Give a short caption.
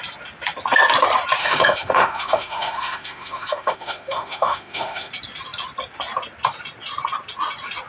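Small irregular clicks and taps of a metal tool and fingers working on a wooden cuckoo clock case and its bellows.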